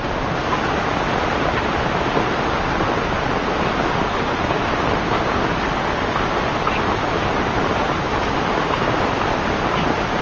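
Heavy rain falling steadily, an even hiss of rain on a wet paved road and the surrounding foliage.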